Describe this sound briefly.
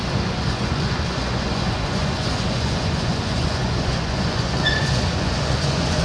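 Freight train of autorack and box cars rolling past, a steady rumble of steel wheels on rail with a few sharp knocks.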